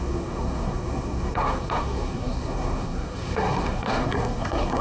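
Plastic lunch box being closed: two light clicks, then near the end a quick run of sharp plastic clicks and snaps as the lid's side clip latches are pressed shut.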